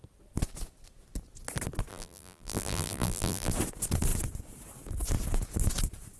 Headphone Mic noise
Noises of a headphone mic being moved around and played with. Recorded from iPhone 11.